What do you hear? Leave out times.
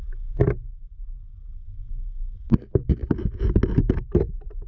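Sound picked up by a camera held underwater in a river.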